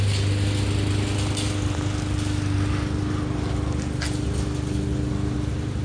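A steady engine hum from an unseen motor, with a few faint clicks over it.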